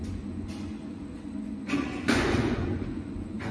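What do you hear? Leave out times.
Large double-column welding positioner's electric drive humming steadily with a low whine.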